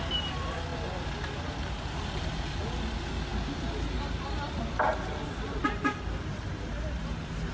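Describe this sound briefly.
Two loud bangs of an ambulance's rear doors being shut.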